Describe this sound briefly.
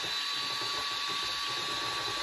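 Cordless drill with a small diamond bit grinding into a lava rock held in water.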